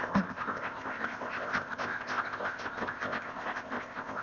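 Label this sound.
duck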